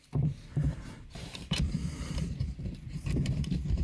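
Hands fitting the plastic lens cover back onto a Renault Twingo 2's ceiling light: a few light plastic clicks spaced out in the first couple of seconds, then softer handling noise.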